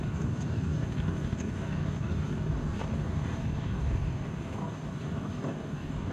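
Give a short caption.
Single-cylinder diesel engines of Kubota ZT155 power tillers running as several loaded tiller-trailers pass, a dense low engine clatter.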